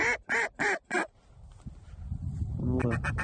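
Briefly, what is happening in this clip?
Hand-blown duck call sounding close by: four loud quacks in quick succession, each falling in pitch.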